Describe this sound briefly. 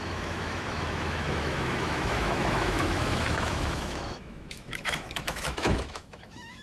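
Car driving up.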